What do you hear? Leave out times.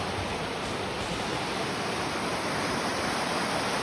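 Fast-flowing mountain stream rushing over rocks in white-water rapids: a steady, even rush of water.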